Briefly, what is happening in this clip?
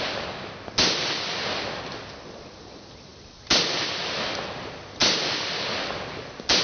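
Russian SKS semi-automatic rifle in 7.62x39mm firing ten shots.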